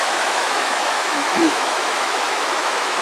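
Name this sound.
stream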